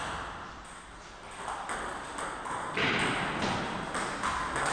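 Table tennis ball ticking off paddles and the table in a rally, a string of sharp clicks starting about one and a half seconds in, the loudest about three seconds in.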